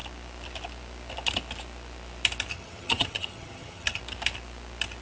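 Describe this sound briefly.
Typing on a computer keyboard: faint, irregular keystrokes as a sentence is typed out.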